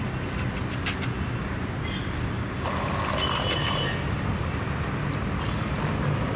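Small DC motor and propeller of a plastic-bottle RC boat starting up about two and a half seconds in, churning the water, over a steady low outdoor rumble.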